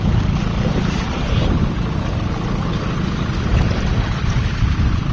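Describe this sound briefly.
Wind buffeting the microphone on open water: a steady low rumble that never drops out.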